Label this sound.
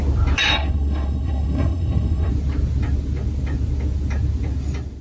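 clock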